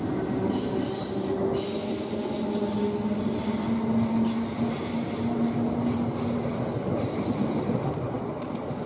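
Electric multiple-unit passenger train running past along the platform, with steady electric motor tones over continuous wheel and rail noise.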